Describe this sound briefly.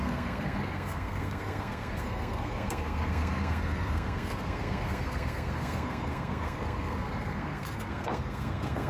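Long doner knife shaving chicken off a vertical rotisserie spit, with a few sharp clicks of the blade, over a steady low rumble.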